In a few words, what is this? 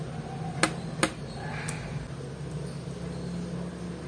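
mechanical pencil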